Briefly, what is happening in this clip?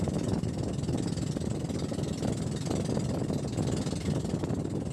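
Boat engine running steadily.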